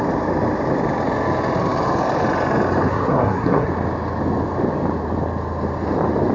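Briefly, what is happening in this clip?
Motor two-wheeler running steadily at road speed, its engine drone mixed with road and wind noise.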